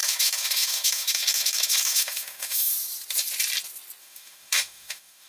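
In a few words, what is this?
paper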